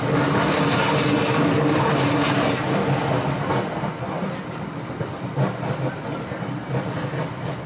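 Train running on the rails, loudest with a steady hum in the first three seconds, then easing to softer running noise with a few wheel knocks over rail joints.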